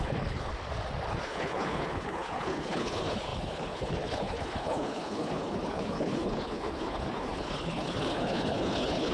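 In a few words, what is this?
ocean waves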